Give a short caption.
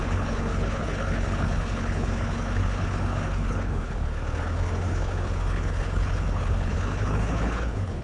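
Old forklift's engine running steadily as the machine drives.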